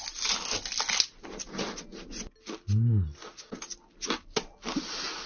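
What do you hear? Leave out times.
Close-miked crunching and chewing of deep-fried breaded shrimp: dense, irregular crackles of the crisp fried crust with each bite and chew.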